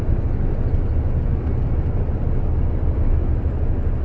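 Steady low rumble of a truck driving at highway speed, engine and road noise heard from inside the cab.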